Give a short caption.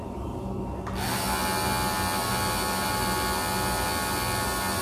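Electric dog grooming clippers running.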